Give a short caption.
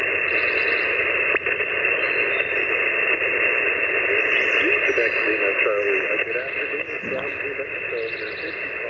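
Amateur radio transceiver's speaker giving a steady band of receiver hiss.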